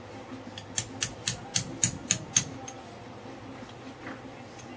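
Ball-peen hammer tapping the metal CV joint housing of a driveshaft to seat it. A quick run of about seven sharp metallic taps, three or four a second, comes about a second in, and a couple of lighter taps follow near the end.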